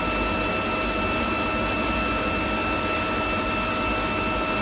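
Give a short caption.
Pulsed TIG welding arc on stainless steel: a steady electrical hum with a thin high whine over low hiss.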